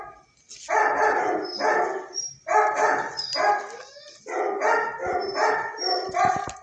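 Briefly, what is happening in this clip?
Dogs barking in a shelter kennel block, in quick runs of several barks with short pauses between.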